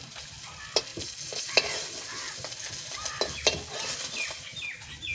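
Fish frying in hot oil in a kadai, with a steady sizzle. A metal spoon clinks and scrapes against the pan again and again as the fried pieces are lifted out.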